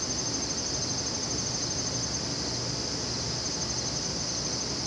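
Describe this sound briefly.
Night insects, crickets or the like, trilling in a steady, continuous high-pitched chorus.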